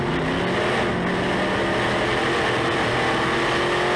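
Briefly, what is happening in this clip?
Sport modified dirt-track race car's V8 engine at racing speed, heard from inside the car.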